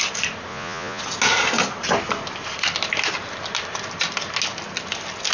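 Knife slitting open a vacuum-sealed plastic pack around a pork knuckle on a plate, with scattered crinkles of the plastic being pulled away and light clicks of the blade against the plate.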